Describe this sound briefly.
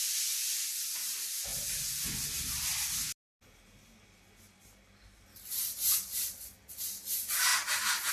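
Dried wall putty being sanded by hand with sandpaper.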